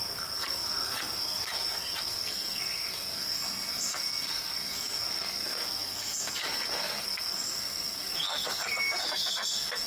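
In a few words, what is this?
crickets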